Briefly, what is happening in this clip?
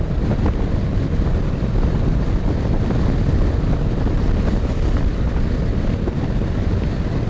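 Wind buffeting the microphone of a Yamaha NMAX 155 scooter riding at highway speed, with the scooter's engine running underneath as a steady, dense rumble.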